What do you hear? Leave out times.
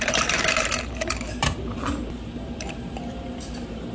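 Ice cubes clattering into a tall drinking glass.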